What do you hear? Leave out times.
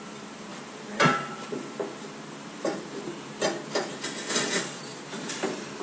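Steel pry bar knocking and clinking against steel as a heavy lathe on roller pipes is levered along.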